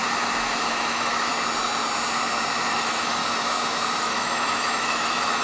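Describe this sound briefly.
Heat gun blowing hot air steadily: an even rush of air with a constant low hum from its fan motor.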